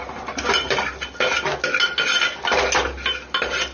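Metal spoon stirring and scraping against the inside of a pressure cooker in a quick, irregular run of scrapes and clinks, turning fenugreek seeds and spices frying in hot oil.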